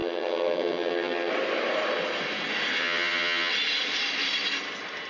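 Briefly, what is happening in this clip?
NS ICRm intercity coaches rolling past over a level crossing.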